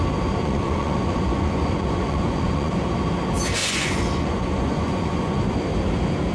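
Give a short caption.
E231-0 series electric commuter train with a Mitsubishi IGBT-VVVF inverter, running and heard from inside the car.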